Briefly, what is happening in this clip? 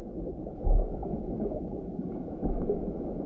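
Muffled underwater sound picked up by a GoPro inside its waterproof housing.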